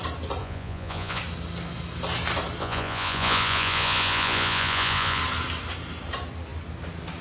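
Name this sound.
electric motor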